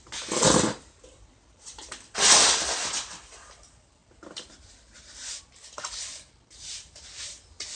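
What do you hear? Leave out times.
Steel hand trowel scraping and hands packing damp cement mortar into a mould: a rapid run of short scrapes.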